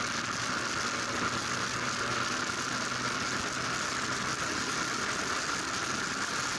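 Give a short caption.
Formula RP1 single-seater's engine running at steady high revs under heavy wind and road noise in the open cockpit.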